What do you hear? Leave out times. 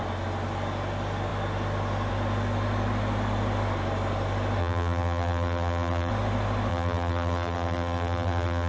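Farmall Cub tractor's four-cylinder gasoline engine running steadily as the tractor drives in.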